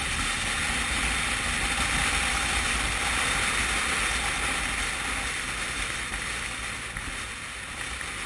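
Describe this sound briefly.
Motorcycle at road speed heard from a bike-mounted camera: wind rushing over the microphone above the steady hum of the engine and tyres.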